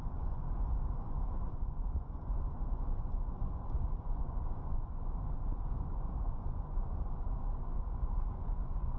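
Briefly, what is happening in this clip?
Steady rumble of a car driving along a paved road: tyre and wind noise, heavy in the low end and unchanging throughout.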